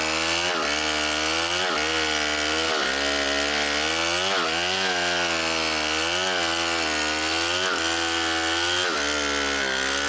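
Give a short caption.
Stihl MS070 two-stroke chainsaw ripping lengthwise along a coconut trunk, running hard in the cut.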